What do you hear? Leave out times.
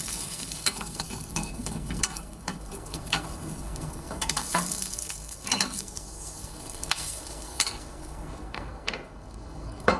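Small sausages sizzling in oil in a frying pan on low heat, turned with wooden chopsticks that click and scrape against the pan.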